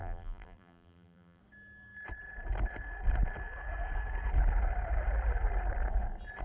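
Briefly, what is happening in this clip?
RC car's motor and drivetrain whining as it drives over concrete, the pitch rising and falling with its speed, over a heavy rumble from the wheels, heard from a camera riding on the car.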